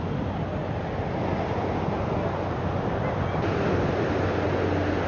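Ocean surf washing onto a sandy beach, a steady rush of breaking waves, with wind rumbling on the microphone.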